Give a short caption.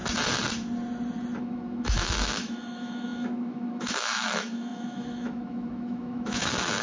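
Wire-feed welder laying a row of spot welds on sheet-metal door skin.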